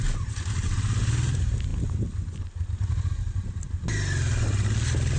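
Dual-sport motorcycle engine running at low revs as the bike crawls up wet rock, growing louder about four seconds in as it comes close by.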